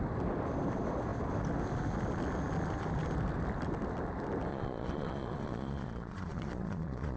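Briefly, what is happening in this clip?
Riding noise from a scooter.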